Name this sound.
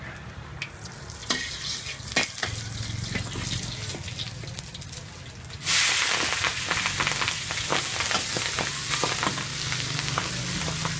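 wok frying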